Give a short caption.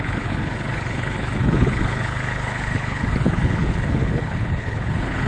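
A motorcycle running steadily along a paved road.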